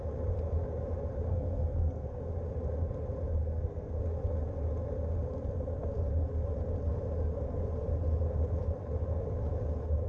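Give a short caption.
Steady low rumble of wind buffeting a bicycle-mounted GoPro's microphone while riding, mixed with tyre noise on the road.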